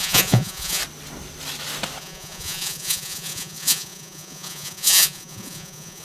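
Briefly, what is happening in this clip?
Gloved hands tearing and crinkling material at a wall, with scattered sharp knocks.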